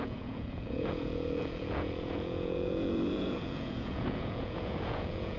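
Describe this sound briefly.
Beta 500RRS dual-sport motorcycle's single-cylinder four-stroke engine running under way, its pitch rising and falling with the throttle.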